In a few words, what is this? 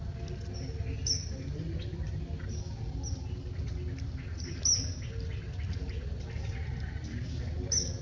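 bird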